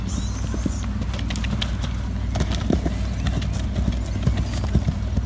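Hoofbeats of a grey Connemara-type pony cantering on turf: dull, irregular thuds, one louder about three seconds in, over a steady low rumble.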